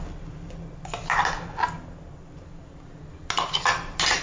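Spoon clinking and scraping against a cooking pan and a mixer-grinder jar as ground carrot paste is scraped out into boiling milk. There are a few scattered knocks at first, then a quick run of sharp knocks near the end.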